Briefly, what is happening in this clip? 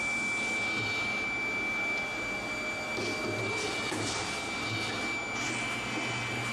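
TriFLEX microplate washer running its wash cycle: steady hiss of the aspiration vacuum under a constant high whine.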